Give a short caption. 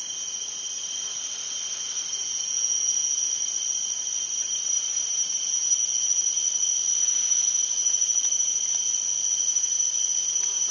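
Steady chorus of tropical rainforest insects: several shrill high tones held without a break, with occasional faint clicks.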